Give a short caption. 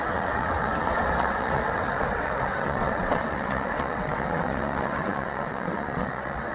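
Gauge 1 (1:32 scale) model diesel locomotive hauling coaches along the track: a steady running rumble of motor and wheels, with light scattered clicks as the wheels cross rail joints and points.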